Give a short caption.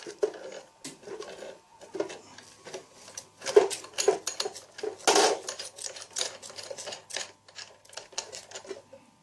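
Repeated metallic clicking and clinking of hand tools and small metal parts while nuts and bolts are worked off a dismantled water heater.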